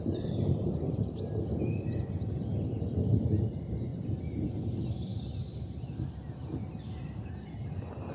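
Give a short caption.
Outdoor ambience: a steady low rumble of noise, with small birds chirping faintly now and then.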